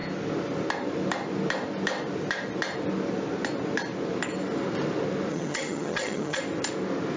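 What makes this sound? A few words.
hammer on anvil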